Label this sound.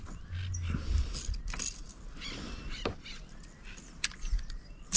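fish splash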